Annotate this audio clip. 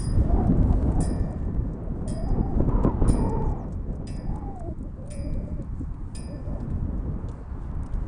Soundscapes > Nature
Tetherball chain being blown by the wind
field, recording, TascamDr05X, wind